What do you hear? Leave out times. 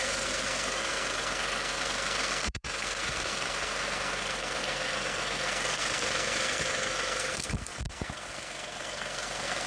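John Deere 3038E compact tractor's three-cylinder diesel engine running at a steady idle.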